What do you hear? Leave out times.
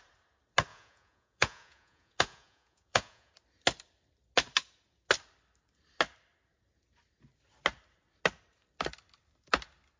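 Wood being chopped.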